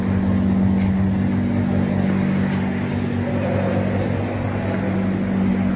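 Steady electric hum of running food-processing machinery, low and even, with a thin high-pitched whine above it.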